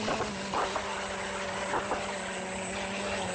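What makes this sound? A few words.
engine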